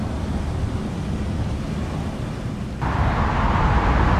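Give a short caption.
Jet airliner noise at an airport: a steady rumble and hiss, with wind on the microphone.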